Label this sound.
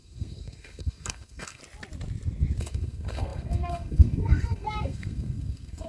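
voices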